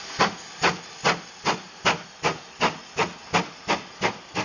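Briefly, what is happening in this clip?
A steam locomotive starting a train.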